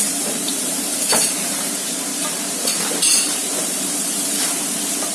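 Potato fries sizzling steadily in hot oil in a wok during their second, finishing fry. A wire-mesh skimmer stirs them and knocks against the pan a few times.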